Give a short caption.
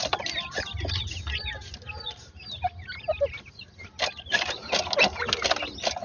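A group of young francolins making many short, high chirping calls while they peck and scratch in dry soil, with frequent sharp clicks and taps.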